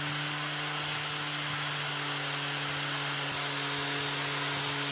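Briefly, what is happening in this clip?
Power tool spinning a wire wheel brush against the rusty iron head of a hatchet: a steady motor hum under a harsh scraping hiss as the rust is scrubbed off.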